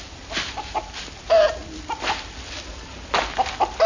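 Chicken clucking in a string of short calls, the loudest about one and a half seconds in and near the end.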